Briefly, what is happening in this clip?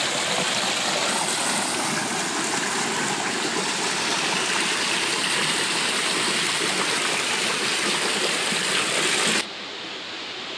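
Rocky mountain stream rushing and splashing over boulders in small cascades, a steady loud wash of water.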